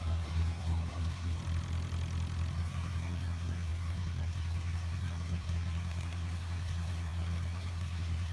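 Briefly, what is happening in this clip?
Light-aircraft piston engines with propellers running.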